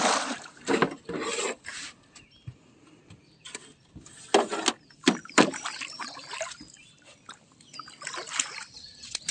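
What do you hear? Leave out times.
A big flathead catfish thrashing at the water's surface alongside the boat as it is brought in and netted: several separate bursts of splashing with quiet gaps between them.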